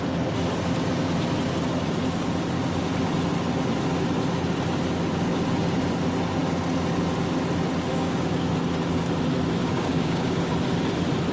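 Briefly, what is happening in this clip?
Yanmar 850 rice combine harvester running steadily while cutting rice: a loud, constant engine and machinery drone with a steady hum and a hiss over it, heard up close at the operator's seat.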